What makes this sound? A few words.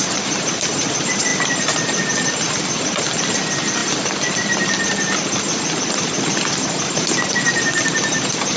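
twigs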